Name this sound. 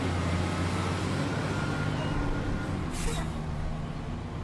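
truck engine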